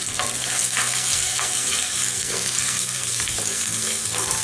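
Onion, garlic, cumin seeds and dal sizzling in hot oil in a non-stick frying pan, with a steel spoon stirring them and scraping and tapping against the pan a few times.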